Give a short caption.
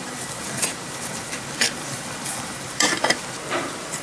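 A small rotary tool spinning a brass wire brush against the rusty metal of a Zeiss Ikon Tenax camera body: a steady, loud whirr whose pitch dips and wavers as the brush bears on the metal.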